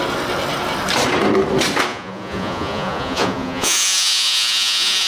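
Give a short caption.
Paper-towel laminating machine running: a few sharp clacks.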